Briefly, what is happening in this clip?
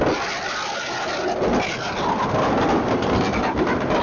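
A long string of firecrackers going off in a rapid, continuous crackle of small bangs.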